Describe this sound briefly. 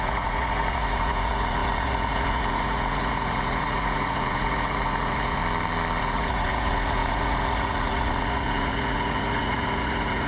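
Paramotor engine running steadily in flight.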